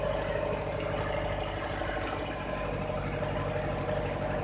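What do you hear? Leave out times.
Boom truck's engine running steadily under load as the crane works, with a steady whine over the engine drone; the engine note steps up just as it starts.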